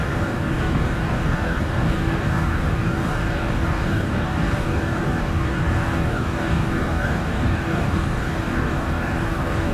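TVS Apache RTR 160 4V single-cylinder engine running flat out, holding a steady pitch at its top speed of about 130 km/h, under heavy wind rush on the handlebar-mounted microphone.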